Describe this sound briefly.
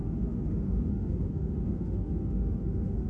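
Airbus A320-family airliner on its takeoff roll, heard inside the cabin.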